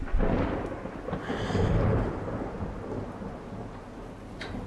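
A sudden clap of thunder, with a second loud peak about a second and a half later, then a long rumble dying away.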